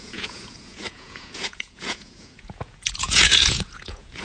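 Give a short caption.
A person eating prickly pear fruit close to the microphone, biting and chewing with crunching.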